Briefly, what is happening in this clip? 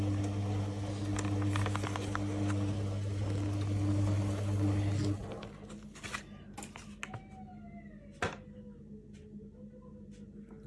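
Plastic blister pack of a Finish dishwasher freshener being handled and bent.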